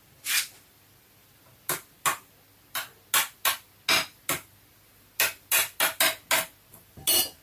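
A kitchen utensil tapping against a dish while a layer of boiled potato is spread into it: about fifteen short, irregular clicks, the loudest near the end.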